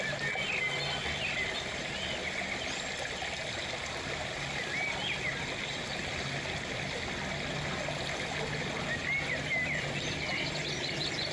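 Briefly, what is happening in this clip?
Running water, like a small stream trickling steadily, with birds chirping now and then and a few quick trills.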